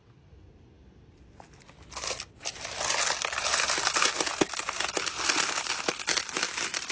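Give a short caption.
Tumbled crystal stones clattering and clinking as they are poured from containers into a bin already heaped with stones.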